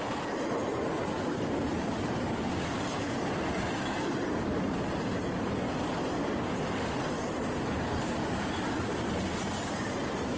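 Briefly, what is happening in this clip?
A CSX freight locomotive's air horn sounds a multi-note chord as it passes.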